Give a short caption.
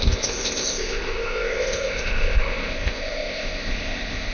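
Electric go-kart motor whine, rising in pitch as the kart accelerates and falling as it slows, several times over. Short high tyre squeals come now and then as the kart turns through corners, over a low rumble.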